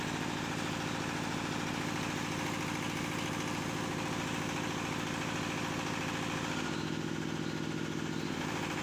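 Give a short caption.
Small single-cylinder stationary diesel engine running steadily at a constant speed.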